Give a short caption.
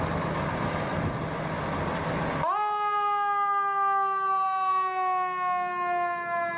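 Fire engine's diesel engine running as the rig pulls out.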